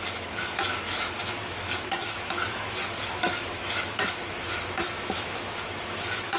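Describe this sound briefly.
Beef tapa sizzling in a metal frying pan, with a spatula stirring it: a steady sizzle broken by a dozen or so sharp, irregular knocks and scrapes of the spatula against the pan.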